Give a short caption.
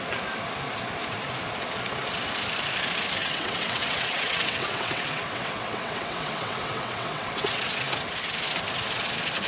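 Light hand sanding of a bloodwood headstock overlay with 220-grit sandpaper on a sanding block, done between coats of Tru-Oil grain filler.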